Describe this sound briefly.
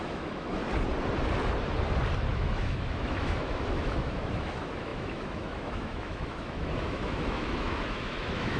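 Ocean surf breaking and washing up the beach in a steady rush.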